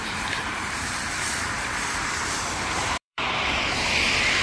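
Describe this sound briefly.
Outdoor city street ambience: a steady rush of traffic and general street noise.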